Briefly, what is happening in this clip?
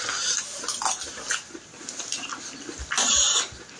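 Eating rice and curries by hand from a steel plate: fingers mixing and scraping food against the metal, and chewing with wet smacks, as many irregular soft clicks and squelches.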